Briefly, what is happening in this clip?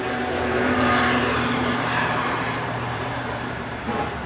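A car driving past.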